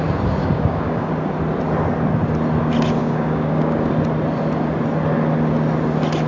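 Electric locomotive approaching slowly, running with a steady low hum, with two brief high squeals about three and a half seconds apart.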